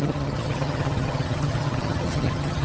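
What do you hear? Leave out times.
Small motorcycle engine running at low speed with an even beat of exhaust pulses.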